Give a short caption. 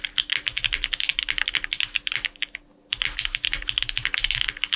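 Fast, continuous typing on a Bakeneko60 mechanical keyboard with lubed Thic Thock Marshmallow linear switches, GMK keycaps and an aluminium plate, no foam, broken by a few brief pauses.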